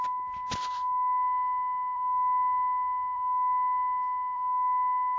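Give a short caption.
A quick rattle of clicks as the ignition key is turned.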